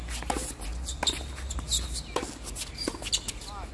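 Tennis rally on a hard court: a loud racket strike on the ball about half a second in, followed by further sharper and softer knocks of the ball being hit and bouncing, about four in all, with a short squeak near the end.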